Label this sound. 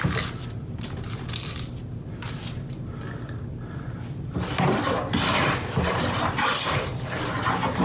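hand plane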